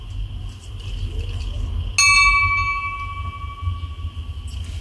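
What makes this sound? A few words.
clink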